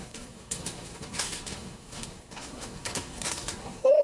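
Irregular rustling with light knocks and clicks, several spread through the few seconds, from a toddler moving about and handling a toy stick.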